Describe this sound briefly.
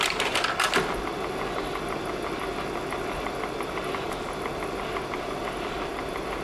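Slide projector's cooling fan running steadily.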